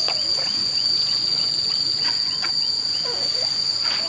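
Steady, high-pitched drone of insects, with a run of short chirps repeating a few times a second. Occasional small splashes and rustles come from someone wading in shallow muddy water among grass.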